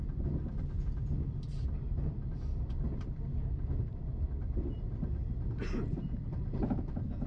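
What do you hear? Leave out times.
JR 381 series electric multiple unit running at speed, heard inside the driver's cab: a steady low rumble of wheels on rails.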